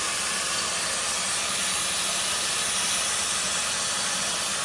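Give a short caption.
Plasma torch on a portable CNC cutting machine cutting through steel plate: a steady, loud hiss of the plasma arc and its gas jet.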